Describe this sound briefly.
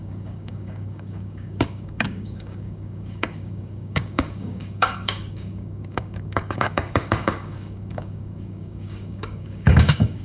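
Metal spoon clinking and scraping against a metal pot while béchamel is spread into an aluminium foil tray.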